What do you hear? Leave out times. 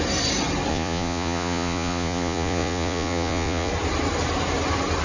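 Woodworking machinery running with a steady low hum and hiss.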